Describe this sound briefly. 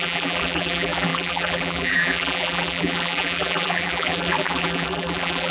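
Steady outdoor background noise.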